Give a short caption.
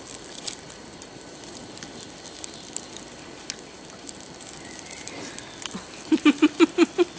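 A small campfire crackling faintly with scattered clicks.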